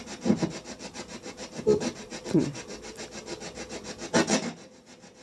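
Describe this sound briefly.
Spirit box sweeping through radio channels.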